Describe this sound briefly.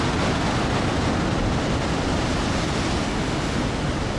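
Heavy surf breaking and washing against rocks, mixed with wind rushing over the microphone.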